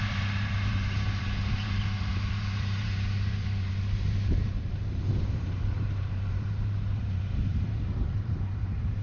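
An engine running steadily with a low, even hum; a higher whine over it fades out about halfway through, and wind buffets the microphone in the second half.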